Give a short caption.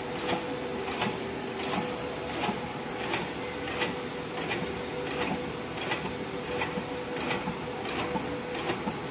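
Automatic clay extruding and packing machine running.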